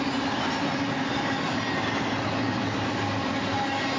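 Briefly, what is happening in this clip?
Double-stack intermodal train's well cars rolling past at close range: a steady, loud rolling of steel wheels on rail, with a faint high-pitched wheel squeal running through it.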